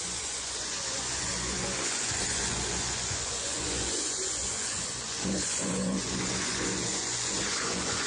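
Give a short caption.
Electric high-pressure plunger-pump car washer running steadily, its motor giving an even hum with a constant hiss over it.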